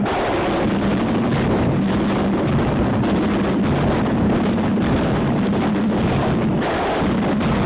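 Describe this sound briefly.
Marching drumline of snare drums and bass drums playing as it marches, recorded so close and loud that it comes through as a constant heavily distorted, clipped wall of noise.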